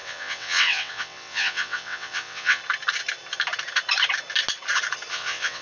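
Screwdriver prying a lawn tractor tire's bead over a steel rim: irregular metallic scrapes and clicks of the tool against the rim, with one sharp knock about four seconds in.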